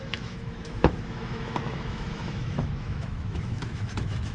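A few light, sharp clicks and knocks, the loudest about a second in, from hands handling the metal A/C line fittings over a low steady background hum.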